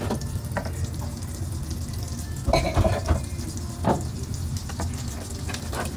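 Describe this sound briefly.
Butter sizzling as it melts in a hot nonstick wok, a steady frying hiss. A few sharp clatters of utensils against pots cut through it.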